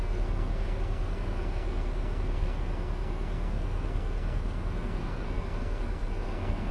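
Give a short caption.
Heavy engine running steadily with an even, unchanging hum.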